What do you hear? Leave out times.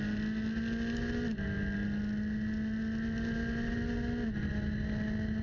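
Formula Enterprises 2 (FE2) open-wheel race car engine heard onboard at high revs with wind rush, shifting up through the gears under full throttle.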